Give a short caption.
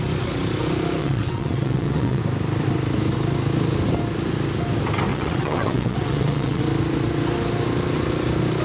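Motorcycle engine running at riding speed in slow traffic, its note rising and falling a little with the throttle, over a steady rush of road and wind noise.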